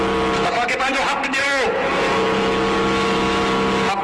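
A man's voice through a loud public-address system: a long held, drawn-out tone, a short burst of words about a second in, then another long held tone.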